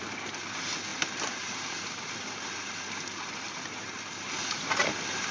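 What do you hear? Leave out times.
Homemade trommel running, its mesh drum turning with a steady rattling hiss of soil and small stones tumbling through it. Occasional sharp clicks and knocks from stones.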